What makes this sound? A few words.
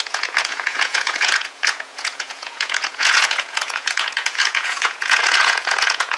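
plastic film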